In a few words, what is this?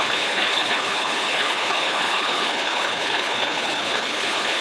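slime, hair dryer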